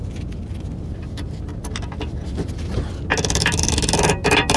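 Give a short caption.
Metal hardware being worked on at a brake caliper.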